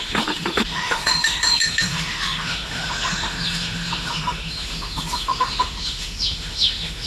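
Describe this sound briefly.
Chickens clucking, with a rooster crowing several times.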